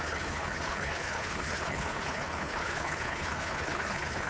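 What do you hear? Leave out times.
Heavy diesel engines of truck-mounted cranes idling steadily: a constant low hum with a rough mechanical haze over it.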